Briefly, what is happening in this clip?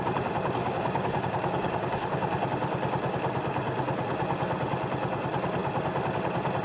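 Motorcycle engine idling steadily while the bike stands still, picked up by an external microphone mounted under the seat.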